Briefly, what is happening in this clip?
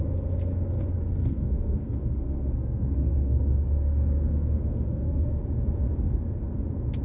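A car's engine and tyre noise heard from inside the cabin while driving on a country road: a steady low rumble with a faint steady hum above it and a few light ticks.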